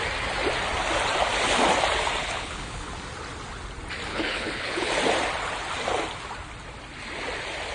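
Ocean surf: waves washing in and drawing back, swelling three times.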